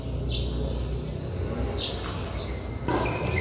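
Court shoes squeaking in short chirps on the badminton court floor during a rally, with a racket hitting the shuttlecock once, a little over two and a half seconds in.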